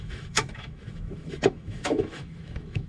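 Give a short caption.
Irregular clicks and knocks, like things being handled.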